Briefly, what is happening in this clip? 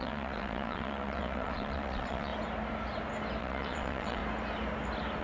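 Hr1 'Ukko-Pekka' steam locomotive running slowly into a station: a steady rumble with a constant low hum and light sharp ticking over it.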